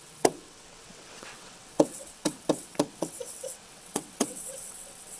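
Marker tapping and scraping on a writing board as a word is written: a string of short, sharp clicks, bunched between about two and three and a half seconds in.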